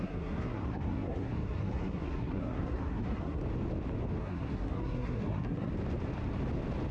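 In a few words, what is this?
car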